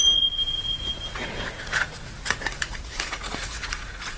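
A sharp metal clink whose clear ring fades over about a second. It is followed by scattered light crinkling, rustling and small clicks of hand handling as the rubber bands are picked up.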